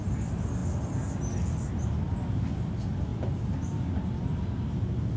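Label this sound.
background rumble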